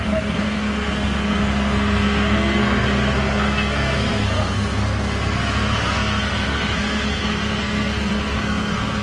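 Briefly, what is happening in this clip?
A steady mechanical hum, like a motor running, holding one pitch and an even level throughout, over outdoor background noise.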